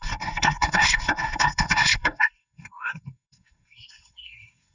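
Two wood duck hens scuffling inside a wooden nest box, calling loudly over a rapid clatter of wings and bodies knocking against the walls, which stops abruptly about two and a half seconds in. After a single short call, a few faint, high, falling chirps follow.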